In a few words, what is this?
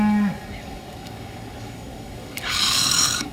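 animal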